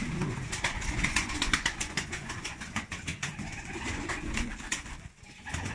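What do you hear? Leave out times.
Domestic pigeons flapping their wings in a loft as they fly down from their perches to feed, making many quick wing claps and flutters, with cooing underneath.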